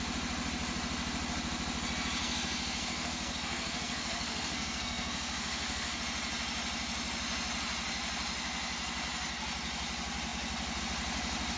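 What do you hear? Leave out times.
Large vertical band saw running steadily while its blade rips lengthwise through an old teak beam.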